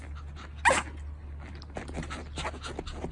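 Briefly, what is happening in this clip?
Pomeranian panting in quick, short breaths, with two brief high yips.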